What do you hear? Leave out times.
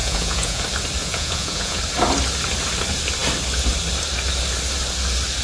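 Strips of cenci dough deep-frying in seed oil in a pan: a faint, steady sizzle with fine crackles, over a steady low hum.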